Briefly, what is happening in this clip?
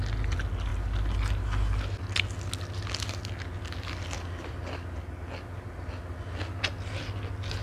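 Close-miked eating of a noodle salad: chewing and wet mouth smacks with scattered sharp clicks and crunches, and fingers picking up noodles. A steady low hum runs underneath.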